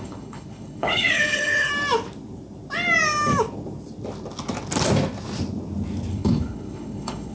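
Kitten meowing twice, a longer call then a shorter one, each dropping in pitch at the end. Then two loud thuds about a second and a half apart.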